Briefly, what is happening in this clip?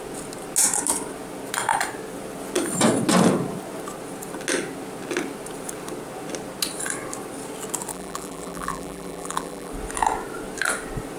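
Pieces of baked clay pot bitten and crunched close to a microphone: irregular sharp cracks and crunches.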